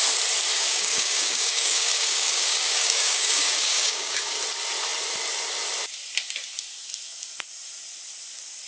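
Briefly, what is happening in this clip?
Food sizzling and hissing in a small electric cooking pot. The hiss steps louder and softer abruptly a few times.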